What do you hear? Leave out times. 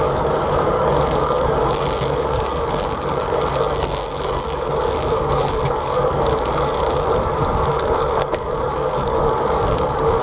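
Steady rush of wind over a bike-mounted camera's microphone, mixed with road bike tyres rolling on asphalt at speed.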